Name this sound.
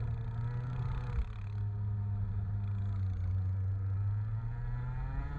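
engine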